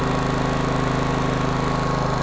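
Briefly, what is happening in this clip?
Kohler Command 15 air-cooled engine running at a steady speed.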